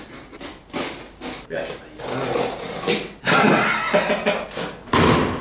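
Cardboard shipping box opened by hand: packing tape pulled off in a series of short rips and crackles, then the box flaps pulled open with a louder rustle near the end.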